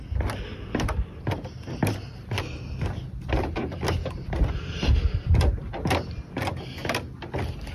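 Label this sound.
footsteps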